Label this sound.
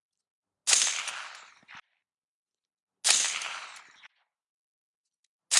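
suppressed rifle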